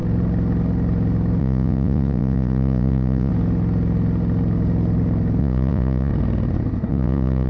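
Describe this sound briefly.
Triumph Scrambler 1200 XC's 1200 cc parallel-twin engine running steadily at cruising speed under way.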